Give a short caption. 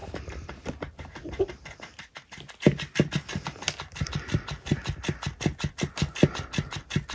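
Electric flopping-fish cat toy wiggling.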